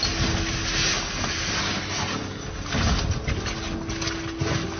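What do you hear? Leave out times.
Bags and clothing rustling and bumping as a backpack and shoulder pouch are taken off and set down.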